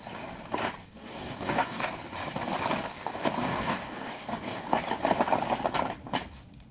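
Wild-stone pieces clattering and knocking against each other as they slide out of a tipped-up woven plastic sack onto stone paving, with the rustle of the sack. It stops shortly before the end.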